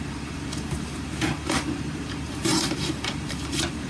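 Sliding-blade paper trimmer cutting a strip of designer paper: a sharp click a little over one and a half seconds in, then a short scraping burst about a second later, with a few light taps of paper handling around them.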